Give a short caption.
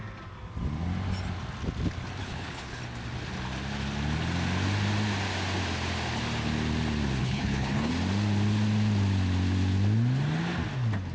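Off-road 4x4 van's engine labouring through deep mud and water, revs rising and falling under load.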